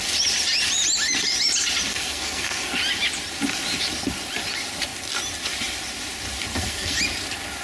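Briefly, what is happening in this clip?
Small birds chirping and twittering faintly, in quick high calls that sweep in pitch.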